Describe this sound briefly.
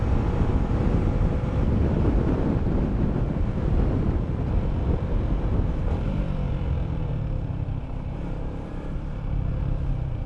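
Yamaha Sniper 155's single-cylinder four-stroke engine running while the motorcycle is ridden, under heavy wind rumble on the camera microphone.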